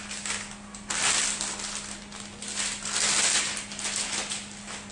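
Clear plastic packaging bags rustling and crinkling as they are handled and pulled off a black metal motorcycle rack arm, in two main spells, about a second in and around three seconds in. A steady low hum runs underneath.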